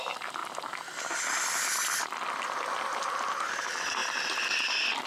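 Offal-and-vegetable hotpot broth with ramen noodles bubbling in a pot, a steady hiss full of small popping bubbles.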